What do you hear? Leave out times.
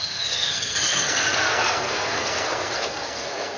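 Mitsubishi F-2A fighter's F110 turbofan engine passing close by on landing approach.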